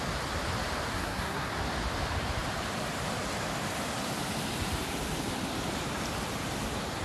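Small stream rushing steadily over rocks in a little cascade, with a faint low rumble of wind on the microphone. A low bump near the end.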